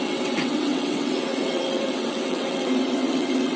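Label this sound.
motor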